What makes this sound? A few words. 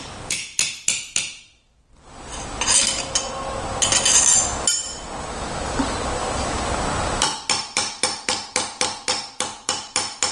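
hammer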